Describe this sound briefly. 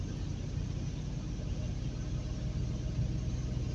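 Truck engine and road noise heard from the cab while cruising and gathering speed on a highway: a steady low drone.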